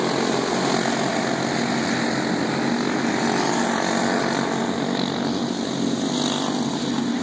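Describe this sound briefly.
Several small racing go-kart engines running together as a pack laps a dirt oval, a continuous buzzing drone.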